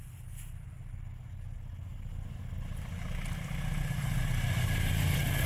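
Diesel locomotives hauling a passenger train: a low engine rumble with rail noise that grows louder as the train approaches and draws level.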